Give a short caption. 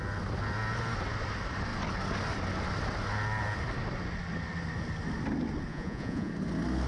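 Rotax Max 125cc two-stroke kart engine heard onboard, its pitch rising under acceleration and falling off as the driver lifts for corners, again and again through the lap.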